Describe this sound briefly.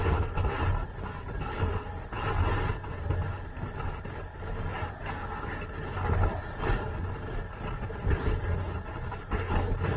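Motorcycle engine running at road speed, mixed with wind and road noise on the bike-mounted microphone. The loudness swells and eases several times.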